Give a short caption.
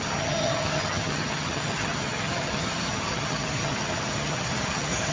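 Outdoor ambience by a ditch: a steady high insect drone over a low even rush of background noise.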